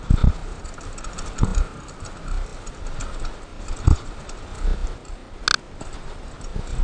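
Mountain bike rattling over rough trail: irregular clicking and clatter of the bike, with a few sharp knocks.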